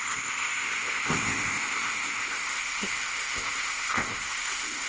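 Chopped onion and a spoonful of ghee sizzling in a metal pot over the heat: a steady frying hiss, with one sharp click about four seconds in.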